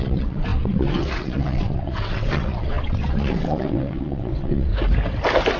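Water rushing and bubbling around an underwater camera as it is pulled through the sea. The sound is muffled, over a steady low rumble, with a few louder bubbling swells, the strongest near the end.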